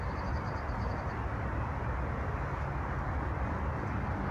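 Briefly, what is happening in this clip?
Steady low outdoor rumble.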